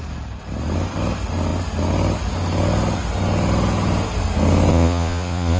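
GAZ-66 off-road truck's engine running under load as the truck moves, its sound building and loudest near the end.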